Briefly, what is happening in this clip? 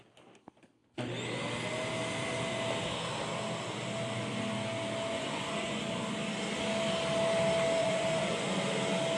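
A few faint rustles.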